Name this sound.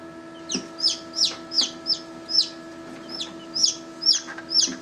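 chick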